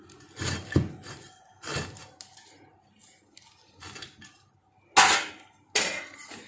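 Ceramic heating-element plate of an electric stove heater being handled and set onto its metal stove body: a series of clinks and knocks, then two longer, louder clatters about two-thirds of the way through.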